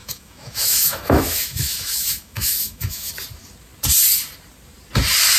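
Tarot cards slid and scraped across a desktop by hand as a spread is gathered up, in several short swishes. A sharp tap about a second in is the loudest sound, with softer knocks later on.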